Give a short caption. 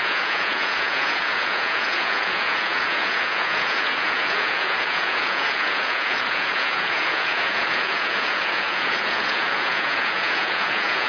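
A large audience applauding: steady, sustained clapping from many hands, keeping an even level throughout.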